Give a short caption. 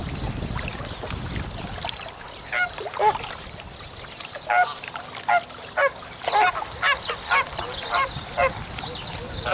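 Flock of greater flamingos calling: short repeated calls from many birds.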